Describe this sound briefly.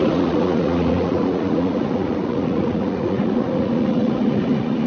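Intercity passenger coaches rolling past close by as a train hauled by an EP09 electric locomotive pulls out, with a steady noise of wheels on rail.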